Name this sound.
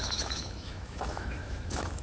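footsteps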